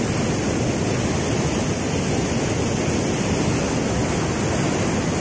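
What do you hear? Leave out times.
Waterfall.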